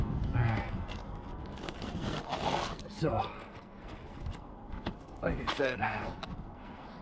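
Utility knife scraping and slicing through an asphalt cap shingle, mixed with low wordless vocal sounds and one sharp click about two-thirds of the way in.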